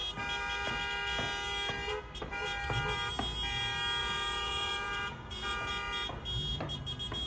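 Several car horns sounding together in long, overlapping blasts, with a brief break about five seconds in, over the bangs and crackle of aerial fireworks.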